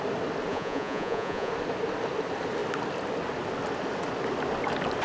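Steady sound of river water flowing.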